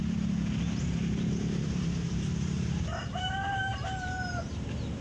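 A rooster crows once, starting about three seconds in and ending on a long held, slightly falling note. Before the crow, a low steady hum runs underneath.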